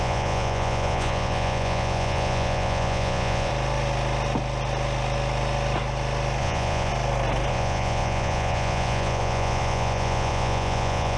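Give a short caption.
Small gas engine of a Craftsman 27-ton log splitter running steadily while its hydraulic ram splits a large firewood round, with a few sharp cracks along the way.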